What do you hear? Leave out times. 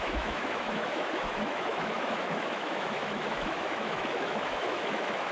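Shallow river running over a stony riffle: a steady babbling rush of water.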